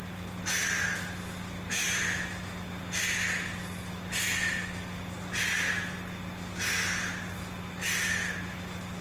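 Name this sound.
breathing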